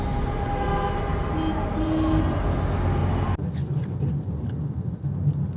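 Busy city street traffic of motorbikes and cars, heard from a moving car, with a brief horn note about one and a half seconds in. A little past halfway it cuts suddenly to the quieter engine and road hum inside the car's cabin.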